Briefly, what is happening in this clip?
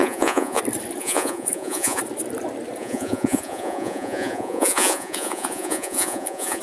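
Plastic water tub being handled inside a wooden-framed wire-mesh bird cage: scattered knocks and clicks of plastic against wood and wire, with rustling between them.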